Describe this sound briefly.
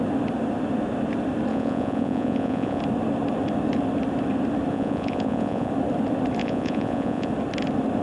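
Road and engine noise inside a moving car: a steady low rumble, with frequent short rattling clicks that the driver expects from the camera on the rough road.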